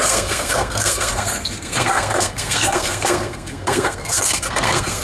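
Long slotted metal spoon stirring milk in a stainless steel pot, with repeated irregular scrapes and light knocks against the pot. The milk has been boiled down to half, and the stirring mixes in food colouring.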